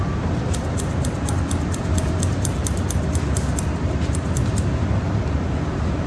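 Hair-cutting scissors snipping quickly through wet hair, a run of crisp blade clicks at about five a second lasting around four seconds, over a steady low background rumble.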